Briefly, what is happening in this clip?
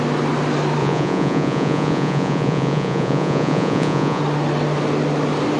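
Steady machine hum: one constant low tone under an even rush of noise, with no change in level.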